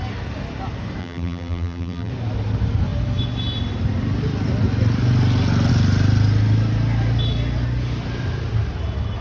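Street traffic noise, with a low vehicle engine hum that swells to its loudest a little past the middle and then eases off.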